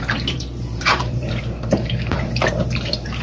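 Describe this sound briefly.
Hands rubbing a wet marinade into raw whole chickens in a plastic basin, making faint, irregular squishing and splashing, with a few sharp knocks. A low steady hum runs underneath.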